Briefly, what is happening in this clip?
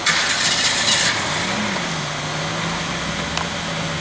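Car engine starting.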